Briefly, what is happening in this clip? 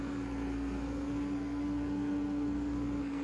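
Backhoe loader's diesel engine running steadily as the machine drives and works its grapple arm on logs.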